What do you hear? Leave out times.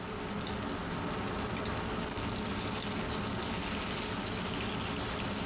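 Sirloin steak sizzling in hot oil in a skillet as the oil is spooned over it to baste it: a steady frying hiss with a few small pops.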